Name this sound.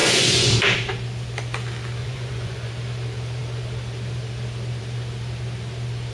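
pistol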